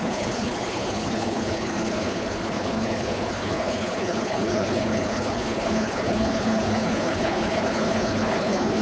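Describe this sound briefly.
Machinery in a 35mm film projection room running steadily, with a hum made of several held tones.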